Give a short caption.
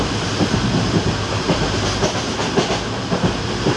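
Passenger train coach running along the track, heard from inside: a steady rumble and rattle with many small clicks from the wheels on the rails.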